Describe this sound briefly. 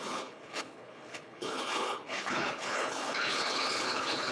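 A ratchet mechanism clicking rapidly in runs.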